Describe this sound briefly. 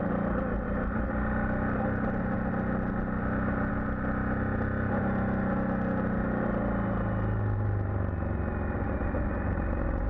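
Motorcycle engine running on a winding downhill ride, its note dropping and climbing again several times as the rider eases off for bends and accelerates out.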